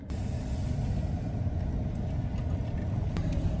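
Steady low rumble of a truck driving, heard from inside the cab.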